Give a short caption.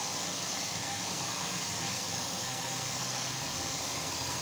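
Single-disc rotary floor scrubber running steadily: its electric motor's hum with a few steady tones, over the hiss of the pad scrubbing a stone floor.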